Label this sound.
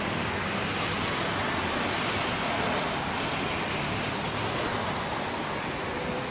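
jet airliner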